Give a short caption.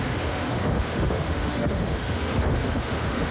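A motorboat under way at speed: steady wind buffeting on the microphone and rushing water from the wake, over the low, even hum of its Yamaha 90 outboard motor.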